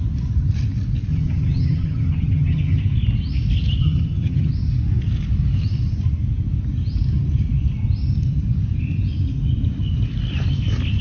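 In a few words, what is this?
animal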